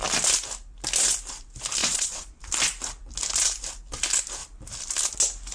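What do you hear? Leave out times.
Hands squishing and pressing slime, making rapid, irregular crackling pops and clicks.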